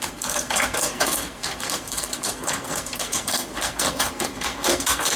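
Rapid, irregular clicking and scraping from small hand work, about five or six sharp clicks a second, growing stronger near the end.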